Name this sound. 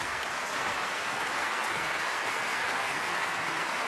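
audience applause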